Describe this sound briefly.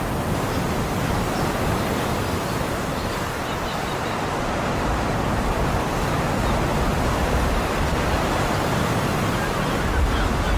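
Sea surf washing steadily onto the shore.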